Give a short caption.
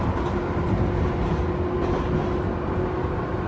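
Interior of a Tobu Tojo Line commuter train (set 11661F) running between stations: steady rolling noise with a motor hum whose pitch creeps slightly upward.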